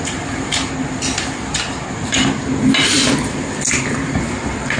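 Wooden spoon and chopsticks clicking and scraping against a stainless steel mixing bowl as bibimbap is stirred and scooped: a string of sharp clicks, with a louder stretch of scraping a little past two and a half seconds in.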